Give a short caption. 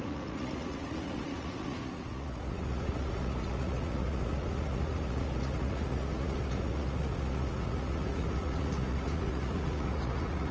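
Heavy farm-machinery diesel engine running steadily.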